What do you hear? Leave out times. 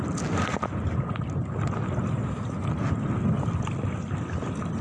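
Strong wind buffeting the microphone on a paddled inflatable kayak in choppy water, with a few short splashes from the paddle and waves. A thin steady high tone runs underneath.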